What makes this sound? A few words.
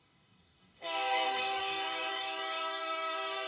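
train horn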